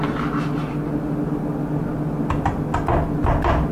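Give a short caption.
KitchenAid Classic Plus stand mixer running at low speed with a steady hum, beating butter, sugar and cream cheese with light ticking.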